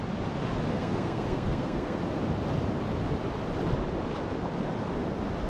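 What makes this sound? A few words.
river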